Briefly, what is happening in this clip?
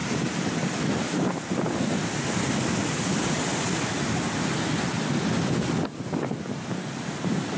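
Rough sea surging and waves breaking against rocks and a stone sea wall, a continuous loud rushing wash. Gusty wind buffets the microphone.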